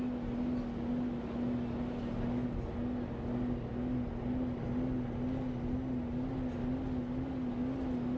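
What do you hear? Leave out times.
Volvo B7TL bus's engine cooling fan making a vacuum-cleaner-like "weird hoover" whine, heard from inside the bus over the engine and road noise.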